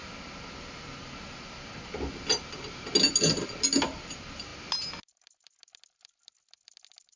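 Ratchet wrench and socket on a sway bar link nut: a few sharp metal clinks of the tool over a steady hiss between about one and a half and four and a half seconds in. After that the sound drops abruptly to faint, rapid ticking.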